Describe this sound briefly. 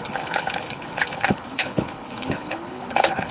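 Small metallic clicks and taps from a carburetor being turned over in the hands, its loose parts knocking against each other and the bench.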